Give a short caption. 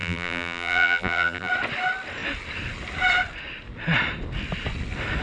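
Mountain bike ridden fast on a dirt singletrack: wind on the microphone, tyre rumble and rattles of the bike, with a steady high whine from the bike that comes and goes.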